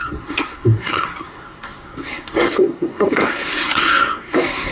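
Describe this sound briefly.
Handling noise of a square wooden block on a wood lathe: irregular knocks, taps and rubbing of wood against the lathe's metal bed and fittings.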